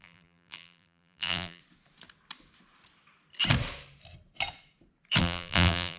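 Impact wrench fired in short bursts, about six, coming closer together near the end, on the centre bolt of a gear puller. The puller is pressing a 168F diesel's flywheel off its tapered crankshaft, where it is still stuck tight.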